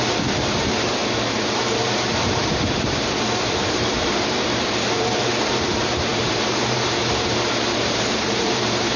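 Large-format flex banner printer running as it prints: a steady whir from its row of fans with a low hum underneath, while the print-head carriage shuttles back and forth.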